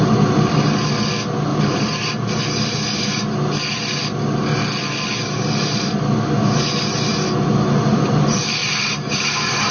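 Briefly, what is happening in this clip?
Wood lathe running with a steady hum while a hand-held turning tool cuts the spinning face of a small wooden lid. The cutting is a hiss that comes in passes, broken by short pauses when the tool lifts off.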